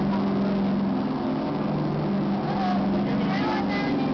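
A boat engine running at a steady, loud drone, with faint voices in the background.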